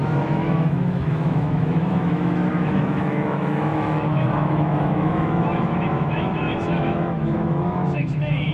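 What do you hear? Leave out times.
Several Hot Rod racing cars' engines running hard together, their pitches rising and falling as the cars accelerate and lift off around the oval.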